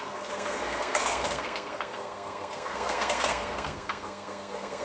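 Electric hand mixer running in a stainless steel bowl of bread dough, a steady motor whine with louder, noisier surges about every two seconds as the dough is worked.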